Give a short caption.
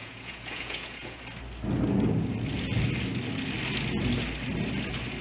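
Heavy rain falling steadily.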